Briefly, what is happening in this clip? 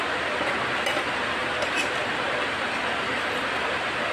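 Chewing a mouthful of rice and crunchy tortilla chips over a steady hiss.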